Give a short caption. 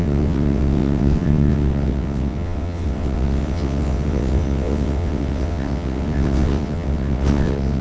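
Diesel engine of a VolksBus 17.230 OD city bus idling steadily at a standstill, a low rumble whose pitch drifts a little.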